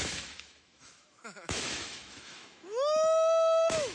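Aerial fireworks going off: three sharp bangs, the first two fading out over a second or so and the last near the end. Just before the last bang, a long call rises to a steady pitch and holds for about a second.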